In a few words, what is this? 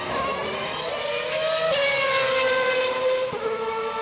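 race car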